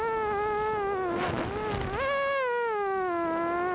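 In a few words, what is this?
quadcopter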